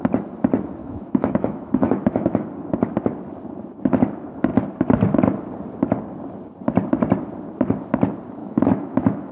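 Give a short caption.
Fireworks going off in rapid clusters of sharp bangs and crackles.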